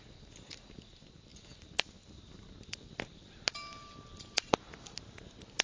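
Wood campfire burning and crackling, with irregular sharp pops scattered through, one of them followed by a brief ringing note.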